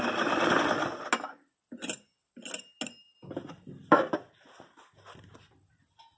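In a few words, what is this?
sewing machine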